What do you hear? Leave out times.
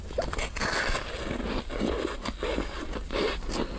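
Powdery ice being bitten and chewed close to the microphone: dense, rapid crackling crunches throughout, with a few louder bites standing out.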